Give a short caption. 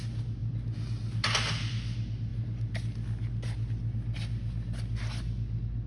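Steady low mechanical hum, like a motor running.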